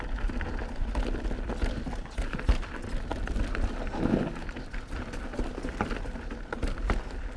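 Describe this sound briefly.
Canyon Spectral AL 7.0 full-suspension mountain bike descending a dry, rocky singletrack: tyres crunching over loose stones and the bike clattering in an uneven run of clicks and knocks, over a steady low rumble.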